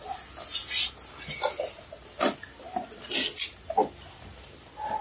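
Handling sounds of an Asus VivoBook 15 laptop being lifted and set down on a wooden floor. A brief rustle of packaging comes about a second in, followed by several sharp clicks and knocks.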